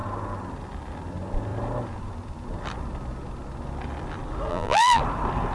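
Loud, steady, distorted road and engine noise of a car as picked up by a dashcam. Near the end come two short high-pitched squeals that rise and fall in pitch, the second together with a sudden noisy burst.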